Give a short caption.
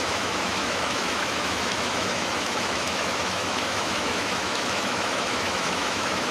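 Steady rain falling, an even hiss that holds at the same strength throughout.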